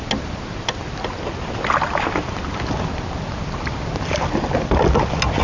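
Landing net being lifted from the water with a small pike in it: scattered light clicks and splashes, then a louder cluster of splashing and knocking near the end.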